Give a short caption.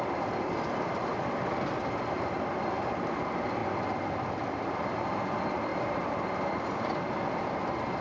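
Railway turntable turning under a static locomotive.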